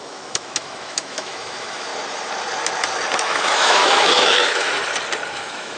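Model Alco diesel locomotive in Union Pacific livery running along a garden railway and passing close by. Its running noise swells to a peak about four seconds in and then fades away, with a few sharp clicks as it approaches.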